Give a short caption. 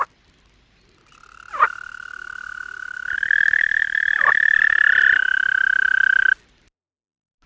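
A toad calling.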